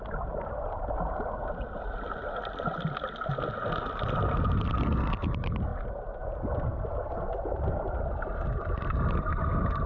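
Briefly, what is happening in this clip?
Muffled underwater noise picked up by a camera below the surface while snorkeling.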